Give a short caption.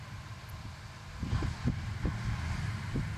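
T-34-85 tank's V-2 V12 diesel engine running as the tank drives and turns on grass, a steady deep drone with louder surges now and then.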